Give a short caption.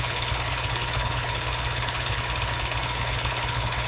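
8mm film projector running, its mechanism clattering rapidly and evenly with a steady low hum and a thin steady whine.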